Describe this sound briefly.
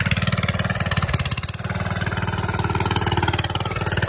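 Diesel engine running steadily.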